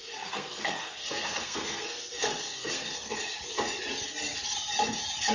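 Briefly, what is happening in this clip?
Metal spoon stirring a thickening rice-flour paste in a small steel pot, scraping and clinking against the pot in a string of uneven strokes.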